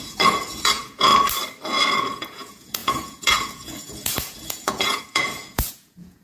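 A perforated steel skimmer is stirring and scraping black peppercorns as they dry-roast in an aluminium kadai, the peppercorns rattling against the pan in irregular clicks. The stirring stops about five and a half seconds in.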